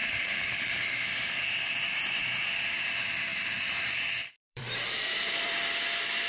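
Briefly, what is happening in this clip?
Deerma DX700 handheld vacuum cleaner running steadily, a loud airy hiss with a thin whine in it, as its crevice nozzle is worked over carpet and along sofa cushions.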